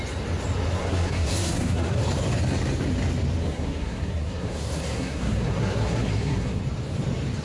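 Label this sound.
freight train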